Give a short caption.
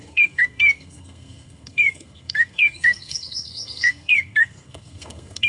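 Tailorbird (prenjak coki) calling loudly: short, sharp notes repeated in clusters of two or three, breaking into longer runs of about ten in quick succession, with a brief higher trill now and then. A low steady hum runs underneath.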